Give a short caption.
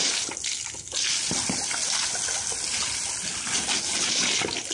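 Garden hose spray hissing and splashing on a concrete patio and on dogs' muzzles as they snap at the stream.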